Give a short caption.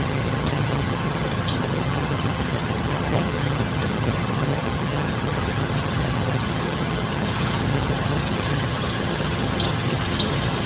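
Hot oil sizzling and crackling in a wok as flour-coated, fish-stuffed eggplant slices are laid in to shallow-fry.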